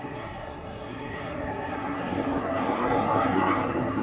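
Turbofan engine of a BAE Hawk jet trainer on approach with its gear down: a steady jet rush that grows louder as the aircraft comes overhead.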